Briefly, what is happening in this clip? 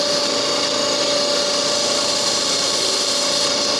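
Small metal lathe running with a steady hum while a brass part spinning in its chuck is sanded with fine 2000-grit sandpaper.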